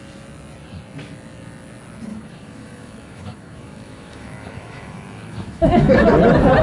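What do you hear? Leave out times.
Electric hair clipper buzzing steadily.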